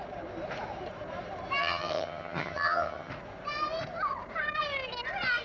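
Young children shouting and squealing at play, with several high-pitched calls in the second half.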